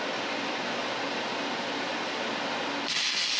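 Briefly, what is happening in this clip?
Stick (arc) welding.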